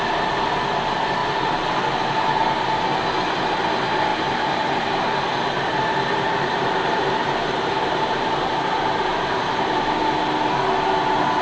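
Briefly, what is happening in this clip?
Running sound inside a Sendai Subway 1000N-series train: a steady rush of wheels on rail with several whining tones from the drive.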